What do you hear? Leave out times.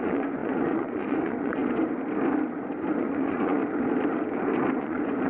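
Bicycle riding along a road: a steady rumble of tyres on pavement and air rushing past.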